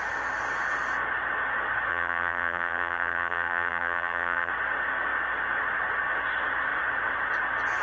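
Model diesel locomotive sound decoders (QSI) playing a steady diesel idle through small onboard speakers, heard as an even, static-like rush, with a higher hiss coming in for a couple of seconds at the start and again near the end.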